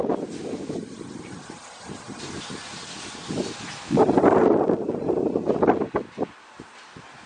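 Wind blowing across the microphone in gusts. It is loud at the start and eases off, then a second strong gust comes about four seconds in and dies away shortly before the end.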